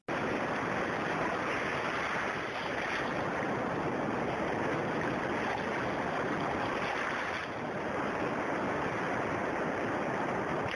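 Shallow surf washing up over sand: a steady rush of water that surges and eases every second or two, cutting in suddenly just after the start.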